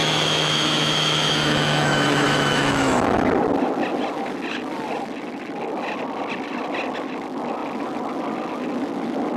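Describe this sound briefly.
Electric motor and propeller of a Cularis RC motor glider running steadily under power with a constant whine.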